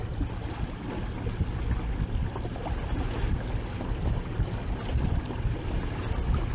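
Water rushing and splashing along the hull of a WindRider 16 trimaran sailing at about 6 mph, with gusty wind buffeting the microphone.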